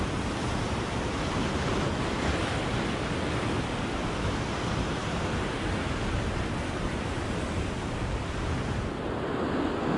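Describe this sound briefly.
Ocean surf breaking and washing over shoreline rocks, a steady rush of waves.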